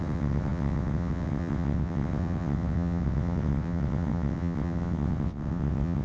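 Mudflow torrent rushing in flood: a loud, steady roar of churning muddy water and debris, heaviest in the low range.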